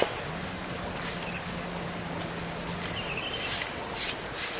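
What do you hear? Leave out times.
Steady high-pitched drone of insects, with irregular scrapes and knocks of a trowel scooping mortar from a plastic bucket and working on concrete blocks.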